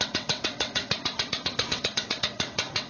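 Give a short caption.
Metal kothu blades chopping egg kothu parotta on a flat griddle.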